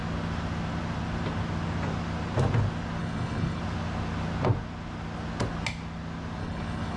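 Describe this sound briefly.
A steady engine drone with a low, even hum.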